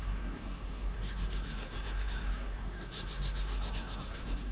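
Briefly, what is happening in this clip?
Coloured pencil scratching faintly on paper in quick back-and-forth shading strokes.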